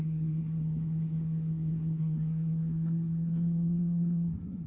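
Steady low drone of one held tone over a rumble inside the cabin of a taxiing Boeing 777-300ER; the tone drops away about four and a half seconds in.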